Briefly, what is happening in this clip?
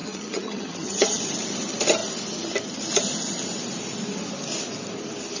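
Marinated chicken sizzling on a wire grill over hot charcoal.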